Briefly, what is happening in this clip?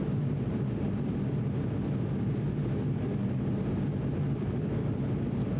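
Steady drone of an ATR 42-600's turboprop engines and propellers as heard inside the cabin beside the propeller, with an even low hum under a broad rushing noise, on descent.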